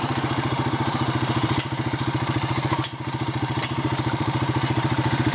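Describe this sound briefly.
Honda Rancher ES 350 ATV engine, a single-cylinder four-stroke, running under way on pavement.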